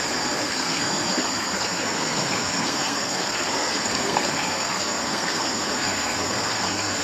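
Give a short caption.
Steady, high-pitched insect buzzing with frequent short bird chirps, an outdoor ambience among wet vegetation.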